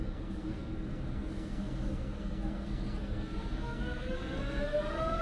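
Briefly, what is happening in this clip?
Berlin S-Bahn electric train.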